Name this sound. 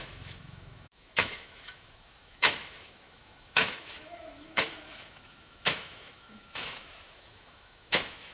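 machete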